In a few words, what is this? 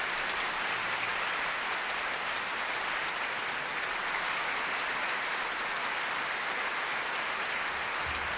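audience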